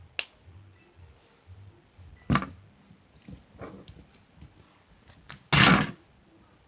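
Slime being squeezed and kneaded by hand, making several short squishy sounds, the loudest and longest about five and a half seconds in.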